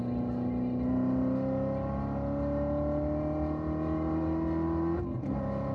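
Supercharged 6.2-litre LT4 V8 of a C7 Corvette Z06 with bolt-on modifications, accelerating in fourth gear with its pitch rising steadily. About four and a half seconds in, an upshift to fifth drops the pitch.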